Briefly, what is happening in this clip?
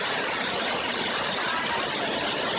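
Dudhsagar Falls, a large waterfall pouring down rock into a pool, making a steady, even rushing noise that does not change.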